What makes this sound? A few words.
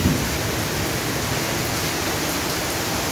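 rain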